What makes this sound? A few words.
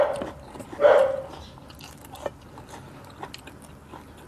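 dog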